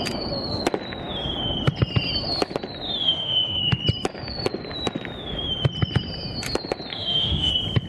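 Fireworks display: a dense run of sharp bangs and crackles from bursting aerial shells. Over them, a high whistle falls in pitch, each one lasting about two seconds and following on about every two seconds.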